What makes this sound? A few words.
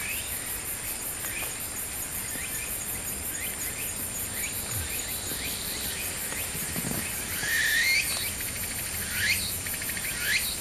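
insects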